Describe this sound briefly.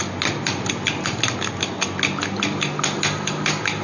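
Metal fork whisking a raw egg in a plastic bowl.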